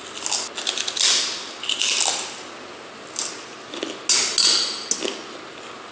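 Crisp crunching of a puffed kerupuk cracker being bitten and chewed close to the microphone. From about three seconds in, a metal fork clinks and scrapes against a stainless steel pot while stirring instant noodles, with one sharp ringing clink the loudest.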